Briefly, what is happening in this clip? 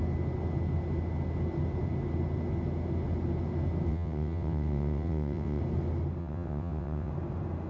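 Steady in-flight cabin noise of a Boeing 737 heard from a window seat: a continuous low rumble of engines and rushing air, with a faint thin high whine that comes and goes.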